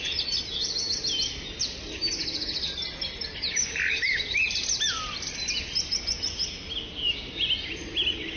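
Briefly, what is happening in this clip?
Several songbirds chirping and calling, with many short rising and falling chirps coming and going throughout.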